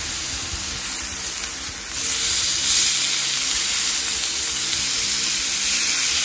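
Ribeye steaks sizzling as they sear in a cast iron skillet over medium heat, turned with metal tongs. The sizzle is steady and grows louder about two seconds in.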